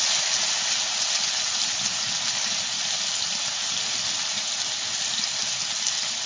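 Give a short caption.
Potato sticks and green chillies sizzling in hot oil in an aluminium kadai, with a metal spatula scraping and clinking against the pan as they are stirred.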